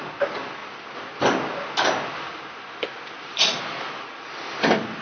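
Half a dozen brief, separate knocks and clicks as a cordless driver and small parts are handled against a dryer's sheet-metal cabinet; the driver's motor is not running.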